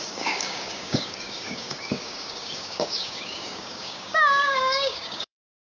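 Outdoor background with a few soft thumps. Near the end comes one drawn-out, high, wavering call, slightly falling and about a second long, like a meow. Then the sound cuts off suddenly.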